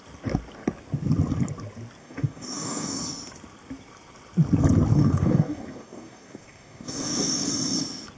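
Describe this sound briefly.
Scuba diver breathing through a regulator underwater.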